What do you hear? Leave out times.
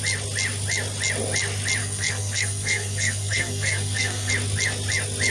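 CO2 laser marking machine running while it marks a glass bottle.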